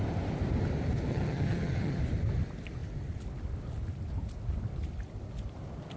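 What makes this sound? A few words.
ocean waves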